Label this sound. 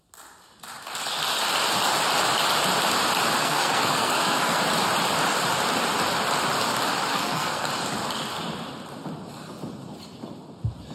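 applause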